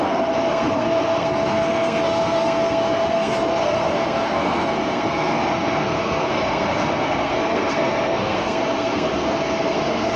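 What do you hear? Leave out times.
Tokyo Metro 07 series subway train running between stations, heard from inside the car: a steady rush of wheel and running noise.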